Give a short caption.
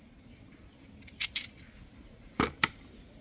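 Small kitchen knife cutting a peeled potato by hand over a plastic bowl: about a dozen irregular sharp clicks as the blade snaps through the flesh and pieces fall into the bowl.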